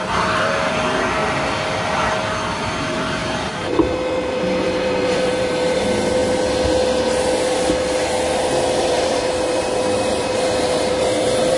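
Deerma VC01 cordless stick vacuum running: a steady motor whine over a rush of suction air. About three and a half seconds in there is a click and the whine drops slightly in pitch, and a brief click comes near the end.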